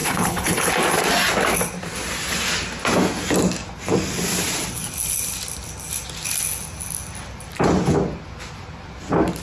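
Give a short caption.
A cardboard box being unpacked by hand: fabric play-mat parts and plush toys pulled out and set down on a tile floor, in irregular bursts of rustling and scraping.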